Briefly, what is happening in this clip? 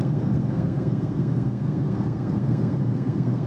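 Steady in-flight cabin noise inside an Airbus A300-600 widebody: the low drone of the engines and rushing air, with a faint steady hum, unchanging throughout.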